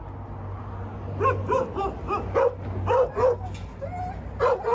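A dog barking in a quick run of short, high-pitched barks, starting about one and a half seconds in.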